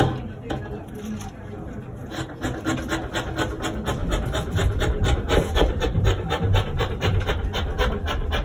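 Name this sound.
scissors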